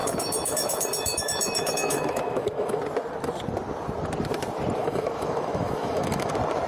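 Railroad crossing signal bell ringing rapidly and evenly, cutting off about two seconds in, over the steady rumble and clatter of a ride-on miniature train rolling along its track.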